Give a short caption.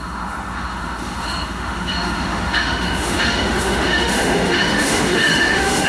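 Five diesel-electric freight locomotives running light.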